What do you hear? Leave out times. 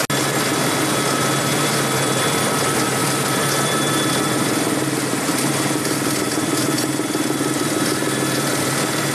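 Helicopter engine and rotors heard from inside the cabin, a loud steady drone with a high whine, as the helicopter descends to land.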